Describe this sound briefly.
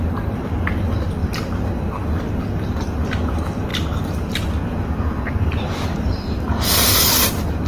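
A person eating fried noodles.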